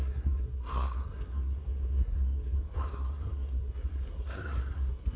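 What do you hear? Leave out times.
Wind rumbling steadily on the microphone of a camera riding on a road bike.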